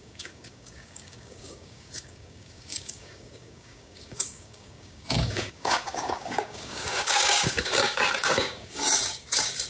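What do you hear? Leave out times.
Close handling sounds of slime play.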